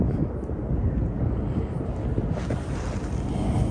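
Wind buffeting the camera's microphone: an uneven low rumble.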